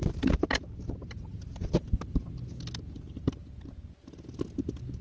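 Handling noise from a manual marine toilet's salt-water intake hose and its plastic fitting: a quick run of sharp clicks and knocks in the first second as the hose goes back on. Then fainter, scattered ticks as a screwdriver tightens a metal hose clamp on it.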